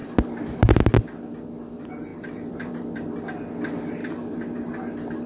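A single sharp click, then a quick run of about five loud knocks half a second in, followed by a faint steady hum with scattered light ticks.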